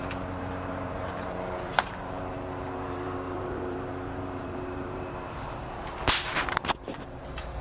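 Handling noises in the cab of a small truck: a run of knocks and clatter about two-thirds through, then a sharp click as the ignition key goes in and is turned, over a steady hum.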